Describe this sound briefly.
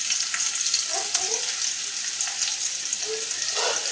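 Chopped onion and green chillies frying in hot oil in a karahi, a steady sizzle, with powdered spices just added on top.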